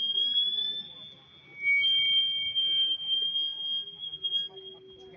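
Public-address microphone feedback: a loud, steady, high-pitched squeal. It starts just after the beginning, drops away briefly about one and a half seconds in, returns, and fades near the end. A fainter low hum sits under it at the start and near the end.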